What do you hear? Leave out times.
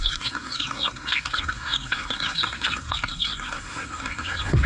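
A flock of young chickens cheeping and clucking steadily while pecking feed from a plastic trough feeder, with sharp pecking clicks among the calls.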